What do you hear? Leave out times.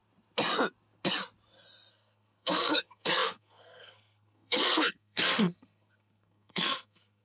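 A man coughing hard from a large hit of cannabis smoke: about eight harsh coughs, mostly in pairs, with quieter breaths drawn in between.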